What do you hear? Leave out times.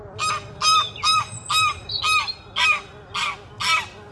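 A run of different animal calls. It opens with deep, repeated owl hoots.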